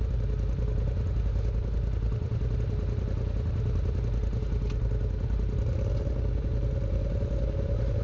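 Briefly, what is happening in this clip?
Polaris RZR side-by-side's engine idling steadily, heard from inside the open cab.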